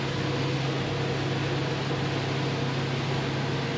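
Outboard motor running steadily at cruising speed, about 3,100 rpm with the boat planing at 20 mph, a constant low hum under a steady rush of wind and water.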